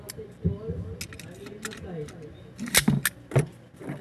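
Metal parts of a disassembled M16 rifle clinking and knocking as they are handled and set down on a wooden floor. The clicks come singly at first, then a louder cluster of clacks comes about three seconds in.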